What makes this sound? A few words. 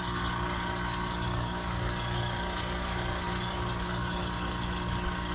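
heat pump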